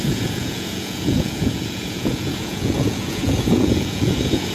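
Heavy diesel engine of a farm machine under load as it climbs a steep dike, a dense, uneven low rumble that surges and eases.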